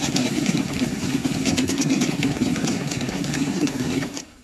Sound effects > Other mechanisms, engines, machines
MACHMisc-Samsung Galaxy Smartphone, CU Tree Shaker Nicholas Judy TDC
A tree shaker. Recorded at Hanover Pines Christmas Tree Farm.
machine, foley, tree-shaker, Phone-recording